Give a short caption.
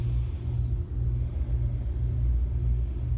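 Steady low rumble of a vehicle in motion.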